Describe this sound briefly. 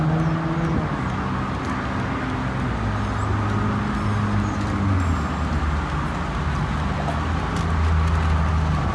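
Car or traffic noise: a low engine hum that shifts and glides in pitch, under a steady rushing road noise.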